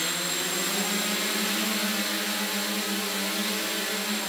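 AeroQuad quadcopter's four electric motors and propellers running hard, straining under the load of a person it is trying to lift: a loud, steady whine over rotor hiss. The pitch steps up about a second in and drops back a little near the end.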